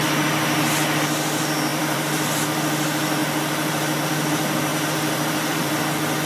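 A steady low hum with an even hiss behind it, unchanging throughout: background room noise such as a fan or appliance.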